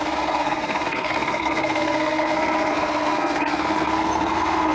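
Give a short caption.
Engines of vintage farm tractors, among them an Ursus C-25, running steadily at low speed as they drive slowly past, a little louder as the nearest tractor comes alongside.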